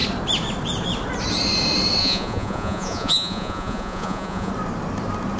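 Birds calling: high whistled notes held for about a second, a few short falling chirps, and a sharp, louder call a little past halfway.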